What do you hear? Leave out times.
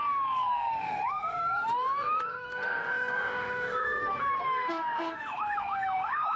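Emergency-vehicle sirens in a slow wail.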